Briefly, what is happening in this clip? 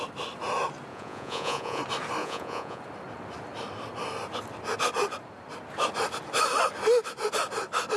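A person breathing hard and gasping, the breaths coming faster and louder.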